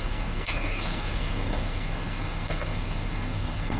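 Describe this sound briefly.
Needle-nose pliers clicking against a small crimp wire terminal as the wire is worked into place: a handful of faint, irregular light clicks in near quiet.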